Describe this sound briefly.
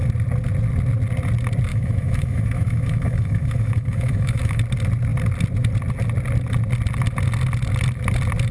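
Steady engine and road rumble from a moving vehicle.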